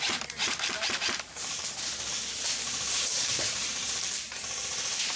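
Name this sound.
airsoft gun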